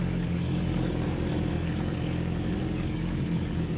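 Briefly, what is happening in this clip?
Yamaha R6's inline-four engine idling steadily through an Akrapovic full exhaust.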